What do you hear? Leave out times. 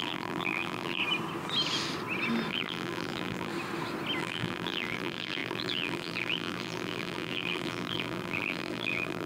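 Birds chirping in a quick, irregular series of short calls, over a faint steady low hum.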